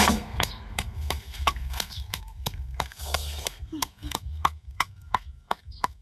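Wooden pestle pounding red chillies and garlic in a mortar: a steady run of dull knocks, about three a second.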